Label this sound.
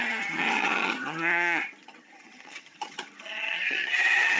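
sheep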